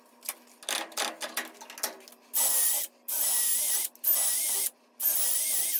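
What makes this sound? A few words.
drill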